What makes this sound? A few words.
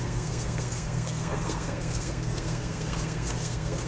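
trading cards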